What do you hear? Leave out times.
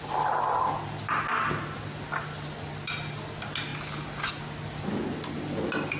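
Metal spoon clinking and scraping against ceramic bowls as sauce ingredients are stirred and mashed together.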